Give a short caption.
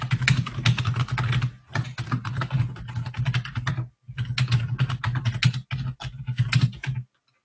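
Fast typing on a computer keyboard: quick runs of keystrokes broken by a few short pauses.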